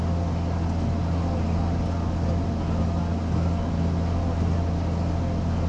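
Tractor engine running steadily under load while spraying, heard from inside the cab as an even, low drone.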